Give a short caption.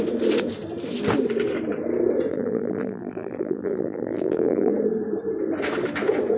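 A loft full of domestic pigeons cooing continuously, many low coos overlapping and repeating, with a few brief sharp noises over the cooing.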